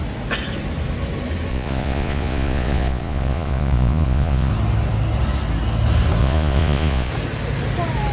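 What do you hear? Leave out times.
City street traffic: a low rumble of vehicles.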